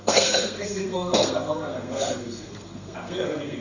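Speech: a man talking in a room full of people.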